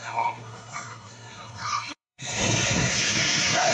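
Children's voices and shouts on a spinning fairground ride. About halfway through there is a sudden cut, and then the loud, steady din of a dodgem car arena with the cars running.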